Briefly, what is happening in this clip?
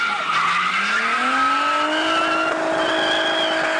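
Twin-turbo Mercedes-Benz W124 300CE with an M103 straight-six, doing burnouts and drifts. The engine revs up and down again and again while the rear tyres squeal without a break.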